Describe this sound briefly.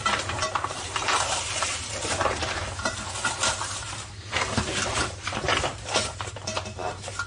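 Plastic cling film being pulled off the roll and stretched tightly around the dough, crinkling and rustling throughout.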